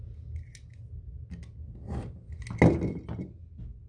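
A utility knife and steel ruler being handled on a cutting mat: small scrapes and clicks, then about three seconds in a metal tool is set down with a clank that rings briefly.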